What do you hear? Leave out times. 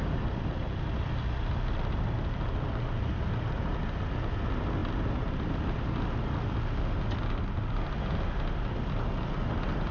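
Steady rushing and buffeting of wind on the microphone, with road noise, from a bike ride along a paved road. It holds even throughout, heaviest in the low rumble.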